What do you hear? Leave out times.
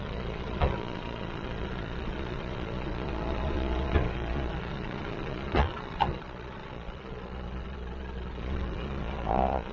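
Land Rover Discovery 1's 300tdi four-cylinder turbo-diesel working at low revs as it crawls up rock steps, the engine note swelling and easing with the throttle, with a few sharp knocks along the way.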